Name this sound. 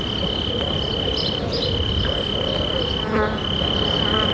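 insect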